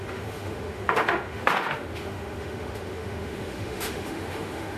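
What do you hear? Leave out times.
Gas forge burner running steadily underneath, with a series of sharp knocks and clatters of steel against wooden boards as a hot sword blade is laid and pressed between them during heat treatment.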